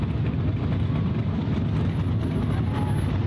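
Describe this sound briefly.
Engines of classic cars and hot rods running at low speed as they roll past one after another, a loud steady low rumble.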